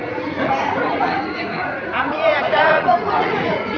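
Several people talking at once in a busy room: overlapping chatter, with one voice standing out more clearly about halfway through.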